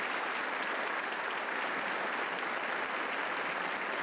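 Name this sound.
applause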